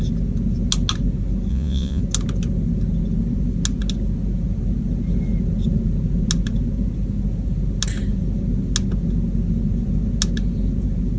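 Clicks of the push buttons on a handheld Afterburner diesel-heater controller as it is paged through its menus: about ten single sharp clicks, a second or two apart, over a steady low hum.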